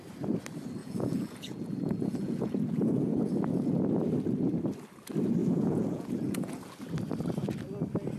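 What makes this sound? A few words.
wind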